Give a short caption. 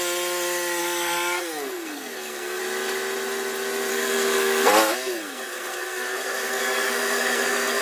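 Portable band sawmill's gas engine running and sawing through a red pine log. The engine speeds up and slows down several times.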